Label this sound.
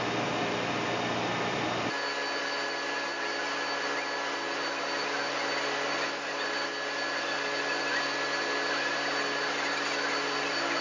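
industrial machinery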